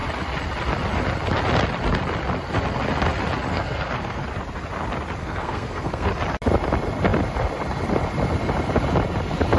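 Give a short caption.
Steady, heavy wind rushing over the microphone.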